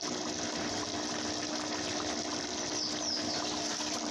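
Tomato sauce boiling in an aluminium pot on a gas burner: a steady bubbling hiss with a low hum underneath.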